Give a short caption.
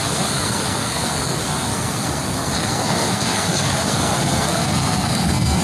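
Ocean surf breaking and washing up the beach as a steady rush, with wind buffeting the microphone.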